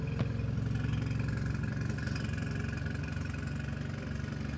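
Mercury 9.9 hp two-cylinder four-stroke outboard running at a steady fast idle just after starting, held up by its automatic choke.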